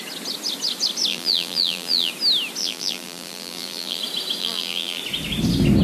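Songbird singing: a run of quick chirps, then four or five clear falling whistles, followed by a softer, faster trill. A deep rumble swells up near the end and becomes the loudest sound.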